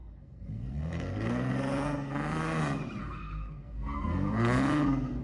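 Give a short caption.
A car doing donuts: its engine revs up and down in two long swells.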